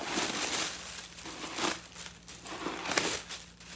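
Crinkling and rustling, with a few louder crackles, as a stuffed leather handbag is handled and opened.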